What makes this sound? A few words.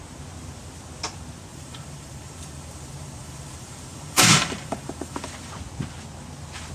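air gun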